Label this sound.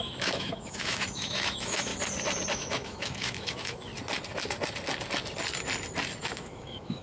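knife scraping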